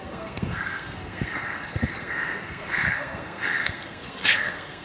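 Crows cawing, about six harsh calls spaced out over the few seconds, with a few low thumps in between near the start.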